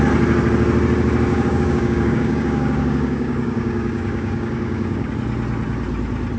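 Unimog 416's diesel engine running steadily at low speed, heard from inside the cab as the truck rolls slowly, easing slightly in loudness over the last few seconds.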